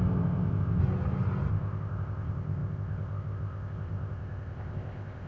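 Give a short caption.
Road traffic with heavy diesel trucks: a continuous low engine rumble.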